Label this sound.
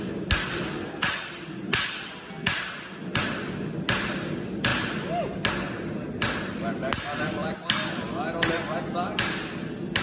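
hammer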